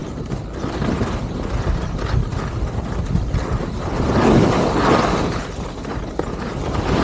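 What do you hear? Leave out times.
Skis sliding and scraping over groomed snow through a series of turns, with wind rumbling on the microphone.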